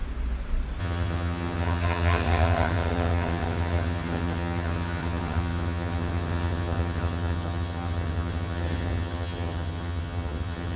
at the terminus of line 1, waiting, browsing around
(Sony PCM D50, OKM2)
Oberösterreich, Österreich, 7 September 2020, ~20:00